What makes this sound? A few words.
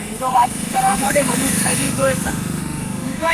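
vehicle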